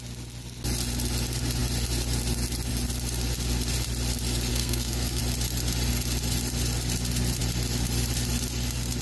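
Stick-welding arc crackling and hissing as a 7018 rod burns into a steel pipe weld, over the steady low hum of an engine running. The sound gets louder about half a second in.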